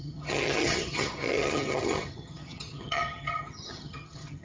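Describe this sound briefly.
Close-up eating sounds of rice-vermicelli noodle soup.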